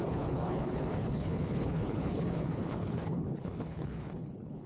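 Wind rushing over the microphone of a camera mounted on a moving Dodge Demon 170, over the low rumble of the car, growing steadily quieter as it fades out.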